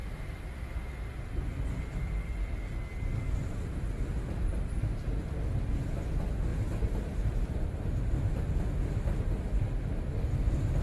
Beitou - Beside the road
Beside the road, Environmental Noise, Sony PCM D50 + Soundman OKM II
Taipei City, Taiwan, 6 August 2013